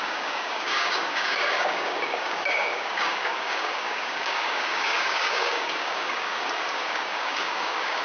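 A wrench clinking and scraping on the sump-pan bolts of a ZF 6HP26 automatic transmission as they are undone: a few short clusters of clicks and scrapes, the sharpest about two and a half seconds in, over a steady hiss.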